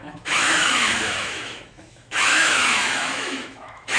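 A power tool run in three short bursts, each starting and stopping abruptly and lasting about a second and a half, the last still going at the end.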